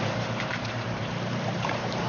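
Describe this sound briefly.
Engines of a passing charter fishing boat, a steady low drone with several held tones, over the rush of its bow wake and the waves.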